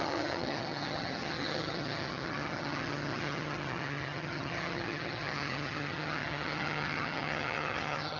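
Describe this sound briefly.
Dirt late model race cars running at speed on a dirt oval, their V8 engines rising and falling in pitch.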